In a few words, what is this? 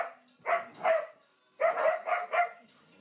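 dog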